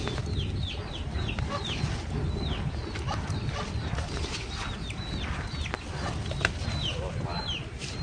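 Birds chirping over and over, each chirp a short falling note, over a steady low rumble, with a few sharp clicks.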